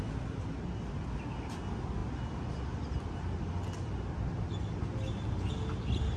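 City street traffic ambience: a steady low rumble of vehicles, with a few faint high chirps near the end.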